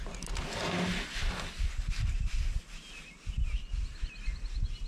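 Shimano Stratic 1000 spinning reel being cranked on a lure retrieve, with a faint quick ticking near the end, amid low knocks and bumps of handling in a kayak.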